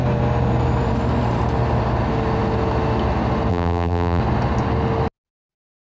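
Komatsu PC410LC-5 excavator's diesel engine running steadily, a low drone with a steady hum and a faint high whine. It cuts off suddenly about five seconds in.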